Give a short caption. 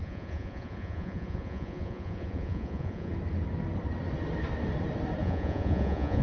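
Historic 1913 MAN tramcar passing on the rails.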